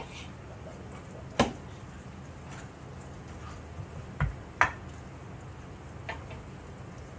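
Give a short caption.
Ladle clicking and knocking against a cooking pan and a serving bowl while chicken adobo is dished out: scattered sharp clicks.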